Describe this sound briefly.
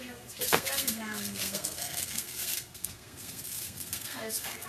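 A person's voice, low and indistinct, in short stretches.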